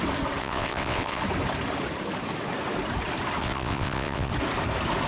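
Wind and rushing water around a sailboat under way at sea, with low wind rumble buffeting the microphone.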